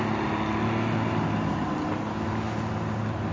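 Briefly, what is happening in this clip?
Timberjack 225 skidder's diesel engine pulling hard under load as it drags a felled tree, at a steady pitch after revving up. Its sound slowly fades as the machine moves away.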